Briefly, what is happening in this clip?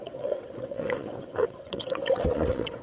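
Muffled sloshing and gurgling of sea water heard by a camera held under the surface, swelling and falling away several times.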